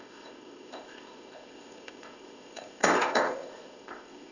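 Two sharp metallic clanks a third of a second apart, ringing briefly, as steel parts of a metal lathe's change-gear train are handled while the reverse idler gear is set in mesh. A faint, even ticking runs about twice a second underneath.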